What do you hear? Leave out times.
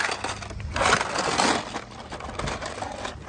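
Toy cars tumbling and crashing down in three noisy, crunching bursts.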